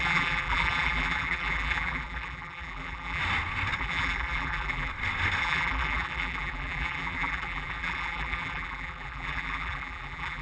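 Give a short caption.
Steady rush of wind and road noise on a camera mounted on a road bike riding in a bunch of cyclists, swelling and easing as the speed and wind change.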